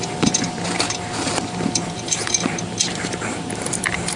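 Light, irregular clicking and rattling of tie-down strap hardware, the hooks and buckle of a motorcycle strap being worked by hand.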